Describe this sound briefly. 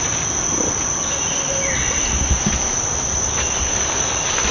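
Forest insects droning in one unbroken high-pitched tone, with a few brief low thumps and faint rustling clicks here and there.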